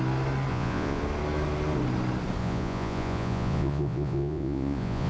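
KTM 790 Duke's 800cc parallel-twin engine pulling under acceleration on the road, with heavy wind noise over the helmet microphones; its note changes about one and a half seconds in.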